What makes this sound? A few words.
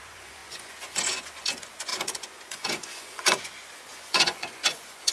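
kitten claws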